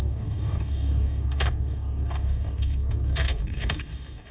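2001 Jeep Cherokee XJ's engine running with a steady low drone while driving in four-wheel-drive low range. A few sharp rattles come over it, and the drone eases briefly near the end.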